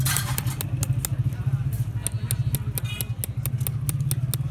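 Quick light taps of a small hammer on a steel engraving punch, chasing a design into a metal keychain pendant, at about four taps a second. A steady low engine drone runs underneath.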